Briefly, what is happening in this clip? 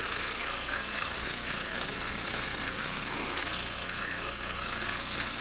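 Crickets chirping in a steady chorus, a continuous finely pulsing high trill.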